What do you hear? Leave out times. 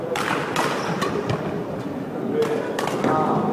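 Badminton rackets striking shuttlecocks in a coach's multi-shuttle feeding drill.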